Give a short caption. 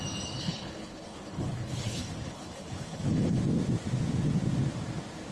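Freightliner Class 66 diesel locomotive hauling a freight train.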